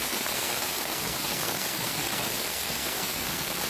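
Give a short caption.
Heavy rain pouring steadily onto a flooded, water-covered lawn: a dense, even hiss with no letup.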